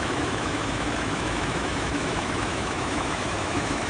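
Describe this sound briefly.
Fountain water splashing.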